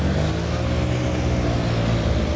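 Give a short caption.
KiHa 47 diesel railcar passing close by, its diesel engine running with a low drone over the noise of wheels on rail.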